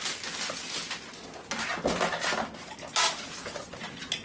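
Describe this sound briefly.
Clear plastic binder sleeves rustling and crinkling as they are handled and filed into a ring binder, with sharp clicks and snaps now and then as the sheets go onto the binder's metal rings.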